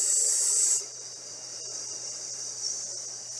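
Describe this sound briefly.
A person breathing out through the teeth on a long sustained 'sss' hiss, as a singing breath-control exercise.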